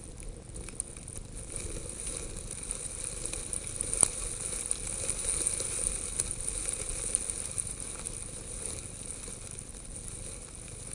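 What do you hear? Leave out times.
Hissing and crackling patter of wind-blown snow grains against a camera lying in the snow.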